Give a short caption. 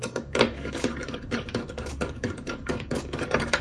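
Dense small clicks, taps and rattles of hands handling small metal and plastic parts and a screwdriver on a computer motherboard, with a few louder sharp clicks scattered through.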